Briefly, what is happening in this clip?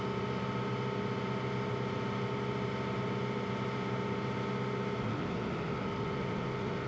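Tractor engine running hard and steadily, driving a grain bag extractor that is pulling barley out of a silo bag into a chaser bin.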